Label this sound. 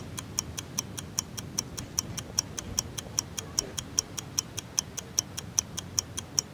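ticking clock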